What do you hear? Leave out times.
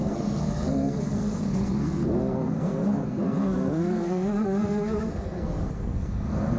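An 85cc two-stroke motocross bike's engine, heard close up from the rider's own machine, revving hard at racing speed.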